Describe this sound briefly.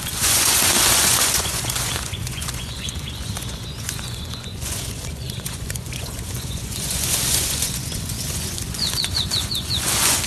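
Outdoor pondside ambience.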